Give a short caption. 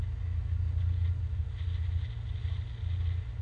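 Cabin cruiser under way.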